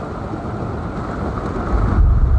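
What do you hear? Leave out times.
Heavy rain pouring steadily onto an RV's roof and windows, heard from inside.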